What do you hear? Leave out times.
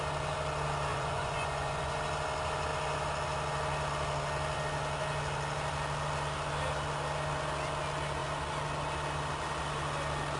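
Tractor engine running steadily at an even pitch while driving a tractor-mounted leek harvester.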